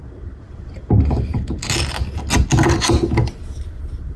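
Aluminium dessert can and its peel-off metal lid being handled: a run of sharp metallic clicks and scrapes starting about a second in and lasting about two and a half seconds.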